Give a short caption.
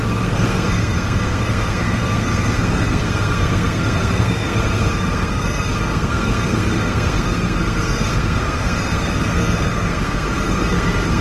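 Container truck engine running steadily.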